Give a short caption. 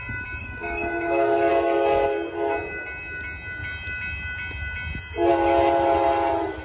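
Amtrak locomotive's multi-note air horn sounding for a grade crossing.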